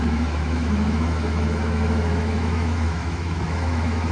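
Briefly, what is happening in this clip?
Tractor diesel engines running hard under heavy load, a steady low drone with slight wavering, as an HMT 5911 and a Sonalika 60 pull against each other.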